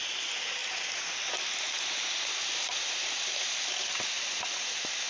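Falling wet snow: a steady faint hiss with scattered sharp ticks of flakes and drops striking close by, the loudest tick about two and a half seconds in.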